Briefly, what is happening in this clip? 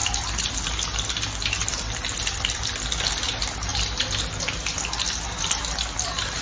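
Fish cakes frying in hot oil in a pan: a steady sizzle full of small crackles.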